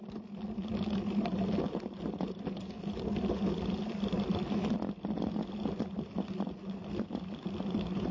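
Specialized Diverge carbon gravel bike rolling fast over a rough dirt-and-gravel track, heard through a bike-mounted camera: tyre and wind rumble with a steady low hum, broken by frequent knocks and rattles over bumps.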